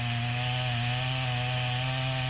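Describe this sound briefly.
Chainsaw cutting into a black walnut trunk, its engine pitch wavering and dipping as it loads up in the cut.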